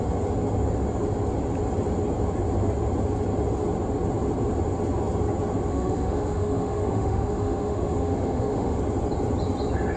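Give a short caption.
Steady hum of a stationary 189 series electric train's underfloor equipment and fans, running without change.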